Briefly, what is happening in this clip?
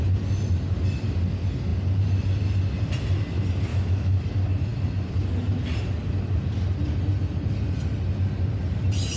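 Norfolk Southern double-stack intermodal freight train passing at steady speed: a continuous low rumble of the cars rolling on the rails.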